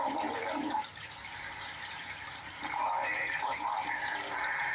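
Upper-sideband signals around 27.5 MHz from a CB radio receiver's speaker: garbled, voice-like transmissions that drop to a quieter hiss about a second in and come back about three seconds in.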